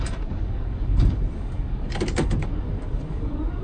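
Steady low rumble inside an Airbus A380 cockpit while taxiing, broken by a few sharp clicks, with a quick cluster of them about two seconds in, as switches on the overhead panel are flipped.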